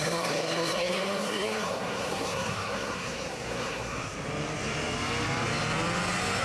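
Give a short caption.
Several vintage two-stroke snowmobile engines racing together. Their pitches rise and fall as the sleds speed up and slow through the turns.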